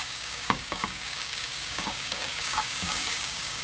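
Rehydrated dried zucchini slices and onion frying in a nonstick pan with a steady sizzle, stirred with a wooden spoon that taps and scrapes against the pan a few times.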